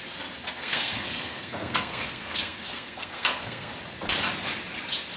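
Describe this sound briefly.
A 42-point automatic welded wire mesh machine running: its spot-welding heads and mesh-pulling carriage make repeated sharp metallic clanks and knocks, cycle after cycle, as cross wires are welded onto the mesh.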